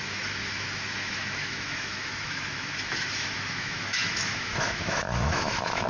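Steady low background hiss, a single sharp click about three and a half seconds in, then irregular rustling and knocking as the camera is moved near the end.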